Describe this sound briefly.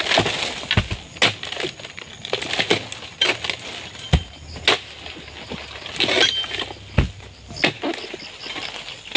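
Oil palm harvesting chisel on a long pole jabbed repeatedly into the frond bases of an oil palm.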